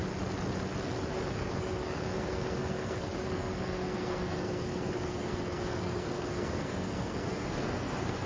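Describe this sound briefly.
Electric motor and propeller of a Techone Air Titan RC plane, heard from its onboard camera: a steady hum over rushing air.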